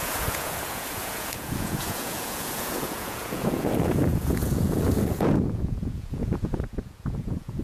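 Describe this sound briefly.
Ocean surf washing onto a flat beach.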